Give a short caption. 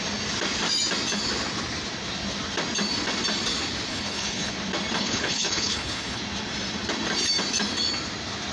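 Freight train of tank cars rolling past: a steady rumble of wheels on rail with continual clickety-clack as the wheels cross the rail joints.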